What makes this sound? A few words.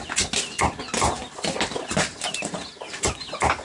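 knife chopping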